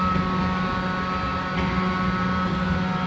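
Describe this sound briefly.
Steady hum of a powered-up Mazak Smart 530C vertical machining center at its open electrical cabinet of servo drives and contactors: a low drone with several higher held tones over it.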